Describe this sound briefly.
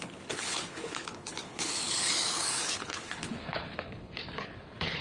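White wrapping paper crinkling and rustling as a parcel sealed with paper tape is picked at, peeled and pulled open by hand. Dense crackles run throughout.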